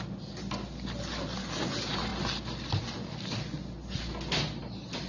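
Light clicks and scrapes as small turtles and a hand move in a plastic tub, with sharper knocks about three seconds in and again near four and a half seconds.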